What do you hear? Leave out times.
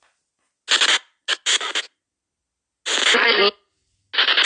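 SP Spirit Box 7 phone app sweeping through stations.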